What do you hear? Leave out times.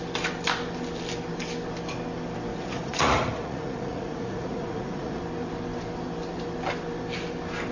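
Kitchen cooking sounds: scattered knocks and clicks of a pot and utensils.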